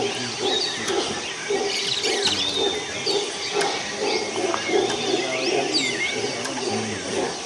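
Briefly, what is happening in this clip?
Mantled howler monkeys roaring in a continuous low, pulsing chorus, with birds chirping and twittering high over it.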